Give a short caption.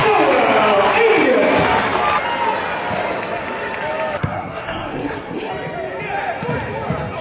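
Basketball game sound in a gym: a ball bouncing on the hardwood court.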